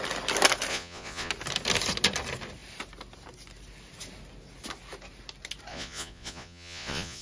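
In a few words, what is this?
wrapping paper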